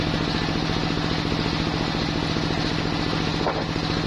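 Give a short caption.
Homemade circular saw bench driven by a stationary engine, running steadily as the blade rips coconut wood into boards.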